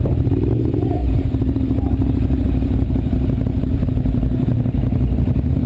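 Motorcycle engine running at a steady pitch as the bike rides along, heard from the rider's own machine.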